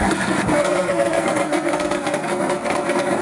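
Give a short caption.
Suzuki GT380M's two-stroke triple running through a 3-into-1 Piper exhaust.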